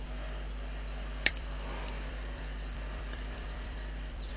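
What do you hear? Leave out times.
Small pliers working a plastic model-kit part.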